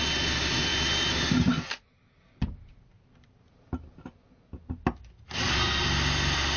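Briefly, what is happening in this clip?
Ryobi cordless drill running in four separate bursts, a steady whine each time, drilling mounting holes for the water pump base, with small clicks and knocks of handling between the runs.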